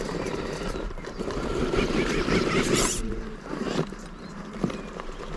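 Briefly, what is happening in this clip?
RC rock crawler climbing a boulder: its electric motor and gears whine in uneven spurts as the throttle is worked, with the tyres scrabbling and clicking on the rock.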